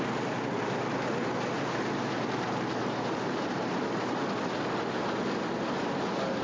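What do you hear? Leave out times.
Steady on-deck noise of a ship under way: a rumbling hiss with faint steady machinery hums. It changes abruptly several times where the recording is cut.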